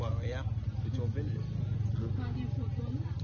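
Steady low rumble like a motor vehicle's engine running close by, under a man's voice and other voices.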